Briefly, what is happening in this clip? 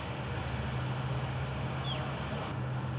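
Street traffic noise: a steady hum of passing vehicles, whose character shifts abruptly a few times.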